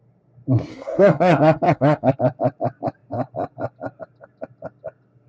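A person laughing: a long run of quick ha-ha pulses, about six a second, starting about half a second in and fading away over some four seconds.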